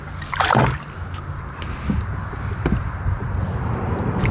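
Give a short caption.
A hooked smallmouth bass splashing and thrashing at the surface beside a kayak as it is landed by hand.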